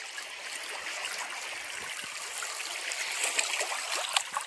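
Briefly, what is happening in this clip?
Ocean waves breaking and washing back in a steady rush.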